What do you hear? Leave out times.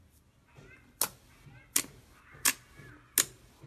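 Clear slime being squeezed, poked and pressed by hand, giving sharp wet clicks and pops.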